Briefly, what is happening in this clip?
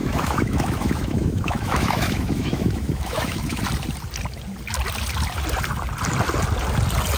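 Water splashing and sloshing as a fish trap net and its bamboo stake are worked through shallow floodwater by someone wading, with wind rumbling on the microphone.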